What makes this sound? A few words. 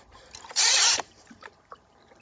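fishing reel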